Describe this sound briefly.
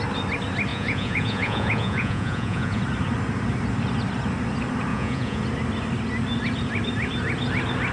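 Distant light-aircraft engine, the CH 750's Continental Titan IO-370, giving a low, steady drone as the plane approaches.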